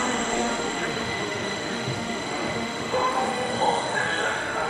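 Stockholm metro train moving along the platform: steady rumble of the cars with a high, steady whine layered on top.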